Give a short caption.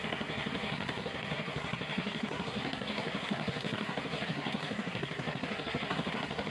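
Ryu small single-cylinder petrol engine running steadily at an even speed, with its carburettor reset to standard settings.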